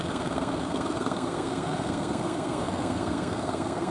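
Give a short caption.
Small engine of a wooden outrigger fishing boat running steadily, with the wash of surf around it.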